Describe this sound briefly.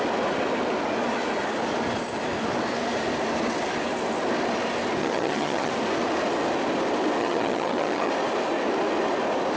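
Freight cars of a mixed freight train rolling past at close range: a steady, loud rumble and clatter of steel wheels on rail joints. A faint, thin wheel squeal runs underneath.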